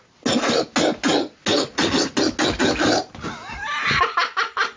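A man's voice in a long run of short, rapid bursts without words, then a second run of sharper, higher bursts near the end.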